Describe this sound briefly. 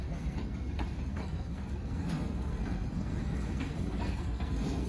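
Freight train of boxcars and tank cars rolling past close by: a steady low rumble, with the wheels clicking and clacking over the rails.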